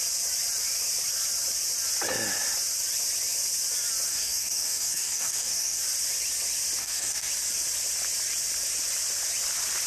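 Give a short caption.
Steady high-pitched insect chorus.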